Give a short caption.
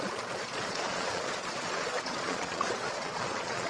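Shallow river water rushing and splashing steadily over rocks, heard close up.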